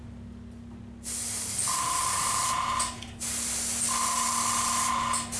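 Paint being sprayed onto a miniature in two hissing bursts of about two seconds each, with a whistling tone in each burst and a low steady hum underneath.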